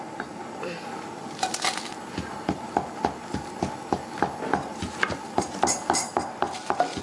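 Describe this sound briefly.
A wooden spatula scraping and knocking in a small pan as dried red chillies are dry-roasted for Mussaman curry paste, with a dense run of clicks and knocks throughout.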